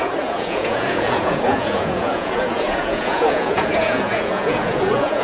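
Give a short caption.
Café ambience: many indistinct overlapping conversations blending into a steady murmur of chatter, with occasional faint clinks of crockery or cutlery.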